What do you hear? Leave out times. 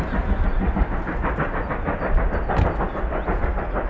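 Steam locomotive working hard.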